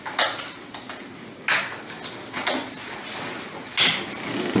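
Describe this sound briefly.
Straps of a Donway traction splint being fastened around the leg just above the knee: a handful of short, sharp noises.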